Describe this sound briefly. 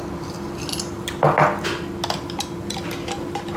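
Scattered sharp clicks and clinks of small kitchen things handled at a counter: plastic caps and jar lids opened and set down, and ice and a metal straw knocking against a pint glass.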